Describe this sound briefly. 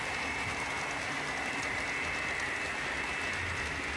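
Model trains running on the layout's track: a steady whir of small locomotive motors and wheels on rail.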